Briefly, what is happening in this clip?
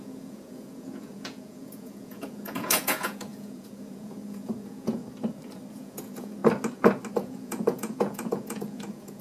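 Scattered light metallic clicks and taps of hand tools working a small screw loose from a Seeburg jukebox mechanism.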